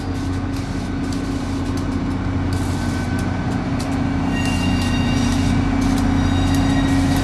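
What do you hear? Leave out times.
Shore Line East train led by a CT Rail EMD GP40-3H diesel locomotive rounding the curve into the station.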